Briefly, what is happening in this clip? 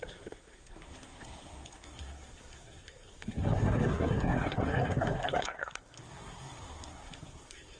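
Scuba diver breathing underwater through a regulator.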